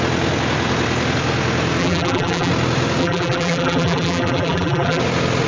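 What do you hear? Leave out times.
Mahindra Yuvo 575 DI 4WD tractor's four-cylinder diesel engine running, heard from the driver's seat.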